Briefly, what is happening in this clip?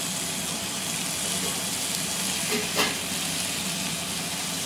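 Frying pan on a gas burner in a restaurant kitchen, oil sizzling steadily with sharp metal clinks of utensils against the pan now and then.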